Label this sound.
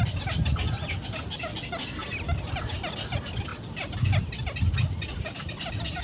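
animal calls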